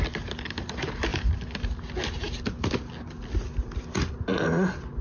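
Scattered clicks and taps of plastic VHS clamshell cases and tapes being handled.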